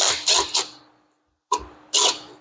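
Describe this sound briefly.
Cordless drill-driver run in repeated short trigger bursts, driving a bolt into the clutch flywheel of a 1925 Maxwell, with a ratcheting, clattering sound on each burst.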